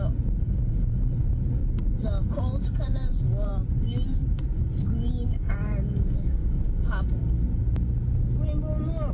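Steady low rumble of a car's engine and tyres, heard from inside the cabin while driving, with a child's voice talking on and off over it.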